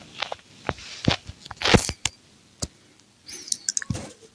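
A scattering of short clicks and small knocks with quiet between them, the sharpest about two seconds in.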